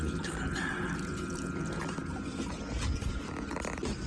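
Water trickling and dripping in a circulating biotope tank over a steady low hum, with one sharp knock near the end.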